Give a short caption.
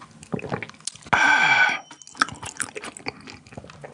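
Close-miked mouth sounds: a sip of strong liquor from a shot glass.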